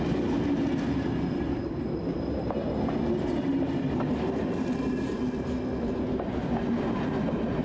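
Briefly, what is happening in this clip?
A passenger train of stainless-steel TEE coaches, hauled by a diesel locomotive, passing close by: a loud, steady rumble of wheels on rail with sustained squealing tones from the wheels.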